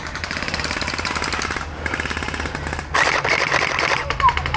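Hydro Strike Pulsar Pro gel blaster firing on full auto: several strings of rapid-fire clatter, the loudest and longest starting a little past halfway.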